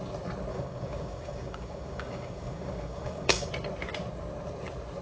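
Plastic clicks and taps from handling a selfie stick and phone holder: one sharp click about three and a half seconds in, a few lighter clicks around it, over a steady low hum.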